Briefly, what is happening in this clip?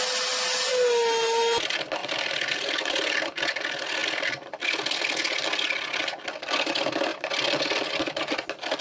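Power drill with a step bit cutting into PVC pipe: two short runs.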